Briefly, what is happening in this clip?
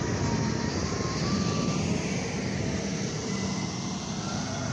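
Heavy earthmoving machinery running at a construction site, a steady rumble.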